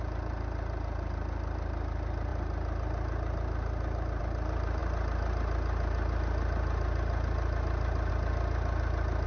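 A steady, low idling engine rumble that grows slightly louder.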